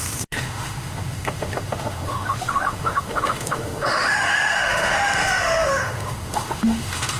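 A rooster crowing once, about two seconds long and falling off at the end, with a few short clucking calls just before it. A single sharp knock near the end.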